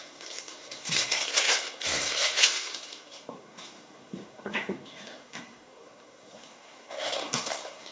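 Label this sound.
plastic bag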